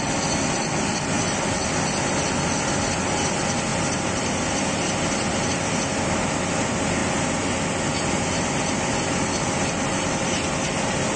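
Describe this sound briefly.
Mobile rail flash-butt welding plant's power unit running steadily: a loud, even machine noise with a constant hum.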